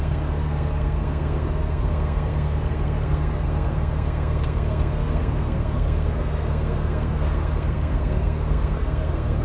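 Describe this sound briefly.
Trabant 601's air-cooled two-stroke twin-cylinder engine running steadily while the car cruises, heard from inside the cabin.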